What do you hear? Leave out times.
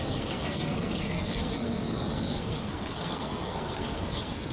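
Outdoor ambience: a steady rush of background noise with the frequent small pops of a campfire crackling, and a few faint bird chirps.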